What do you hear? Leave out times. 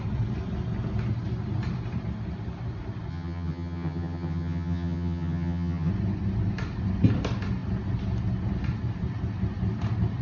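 Homemade magnet engine rig running: a small 12-volt electric motor spins its crankshaft, flywheels and magnets with a steady low mechanical hum. A few sharp clicks sound over it.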